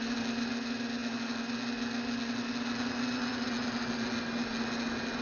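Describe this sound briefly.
TBS Discovery–style quadcopter's brushless motors and propellers whining steadily in flight, picked up by the small keychain camera on the frame. The pitch wavers a little as the throttle changes.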